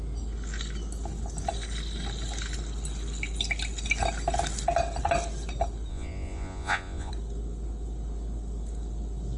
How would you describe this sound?
Sound effects > Objects / House appliances
FOODMisc-Samsung Galaxy Smartphone, CU Juicer, Squeeze Lemon, Lime, Slight Movements, Drips Nicholas Judy TDC
A juicer squeezing lemon and lime with slight movement and drips.
drip, foley, juicer, lemon, lime, movement, Phone-recording, squeeze